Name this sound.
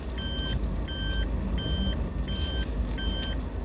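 reversing beeper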